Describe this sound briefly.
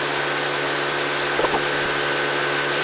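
Motorboat engine running steadily at speed, with the rush of water from the wake.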